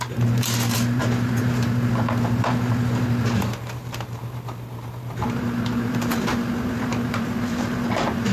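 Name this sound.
TV housing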